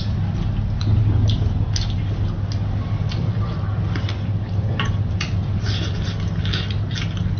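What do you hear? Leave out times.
Close-up eating sounds: rice and curry squished and mixed by hand on a metal plate, with mouthfuls chewed with many small wet smacks and clicks. A steady low hum runs underneath.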